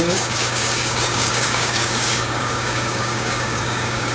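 Water hissing from a salon shampoo-bowl sprayer over wet hair while the stylist's hand scrubs the scalp, a quick rhythmic rubbing. The spray cuts off after about two and a half seconds, leaving softer rubbing over a low steady hum.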